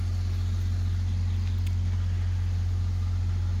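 An engine idling steadily: a low, even hum with no change in speed.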